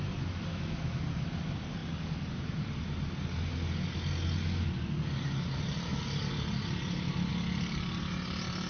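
Steady background motor-vehicle noise: a low engine hum with traffic haze, changing pitch about halfway through.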